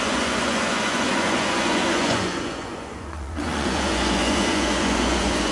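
VANiGO robot vacuum running with a steady noisy hum. The sound dips and turns muffled for about a second a little past the middle, then comes back.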